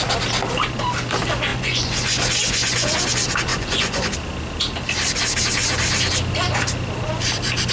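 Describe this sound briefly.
Soft pastel being rubbed into drawing paper with a cotton applicator: quick, scratchy scrubbing strokes that come in runs with short pauses between them.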